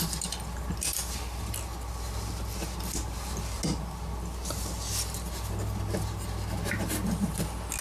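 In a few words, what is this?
phone handling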